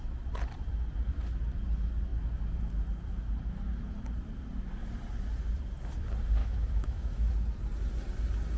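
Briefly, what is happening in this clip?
Street traffic: a steady low rumble of vehicles.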